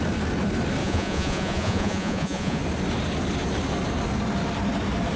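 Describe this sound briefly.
Three diesel locomotives running light and passing close by, led by an EMD SD40-2 with a GE CW40-8 and a GE ES44AC behind: a steady, loud engine rumble mixed with the rolling of steel wheels on rail.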